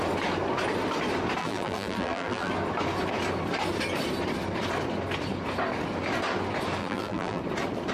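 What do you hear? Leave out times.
900 mm narrow-gauge electric train running along the track, heard from beside the carriage: a steady rumble with a low hum and a constant rattle of wheel clicks and knocks. It starts after a brief moment of silence.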